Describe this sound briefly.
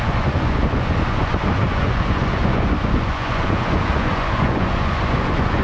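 Electric shop fans running, a loud, steady whooshing rush of air with no breaks.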